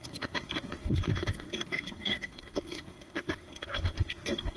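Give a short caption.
Close-up eating sounds: slurping meatball soup and noodles from a spoon, chewing, and a spoon and fork tapping against a ceramic bowl, in short irregular clicks and smacks.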